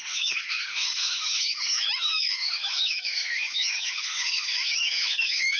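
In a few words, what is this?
lorikeet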